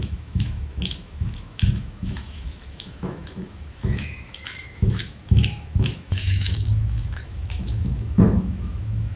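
Metal spoon stirring ricotta and icing sugar in a glass bowl: faint, irregular soft squelches, scrapes and light clicks of the spoon against the glass. A low steady hum comes in about two-thirds of the way through.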